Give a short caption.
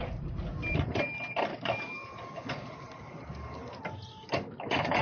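Forklift at work.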